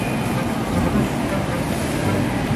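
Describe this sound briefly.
Busy station-concourse ambience: a steady din of indistinct voices and traffic noise.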